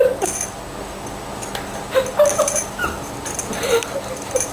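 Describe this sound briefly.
Two domestic cats wrestling on an upholstered office chair: scuffling and sharp knocks, with short cat cries now and then through the fight.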